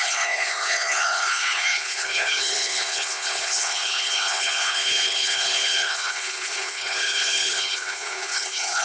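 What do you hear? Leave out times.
Handheld electric router starting up and cutting a lip along the edge of a wooden strip, running with a high whine.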